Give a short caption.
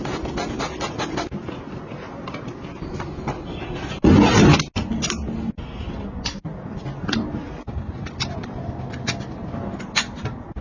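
Hands handling plastic household gadgets: scattered sharp clicks, taps and scrapes.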